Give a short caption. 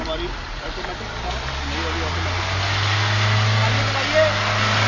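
Mahindra Thar engine working under load through mud and up a steep slope.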